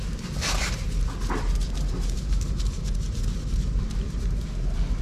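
Fingers lathering and rubbing a baby monkey's wet fur in a basin of water: a short wet rush about a second in, a smaller one just after, and small wet ticks, over a steady low rumble.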